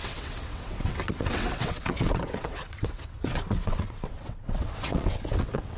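Rummaging through discarded clothes and clothes hangers in a dumpster: a quick, irregular string of clacks, knocks and rustles as items are pulled about.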